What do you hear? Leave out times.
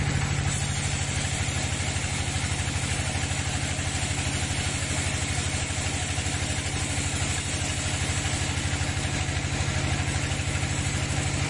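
Band sawmill running and sawing lengthwise through a teak log.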